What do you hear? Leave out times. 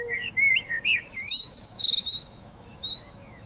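Dawn chorus of several songbirds.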